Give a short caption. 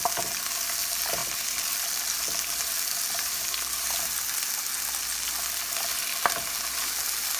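Asparagus spears sizzling steadily in hot olive oil in a frying pan, with occasional light clicks of a wooden spoon stirring them.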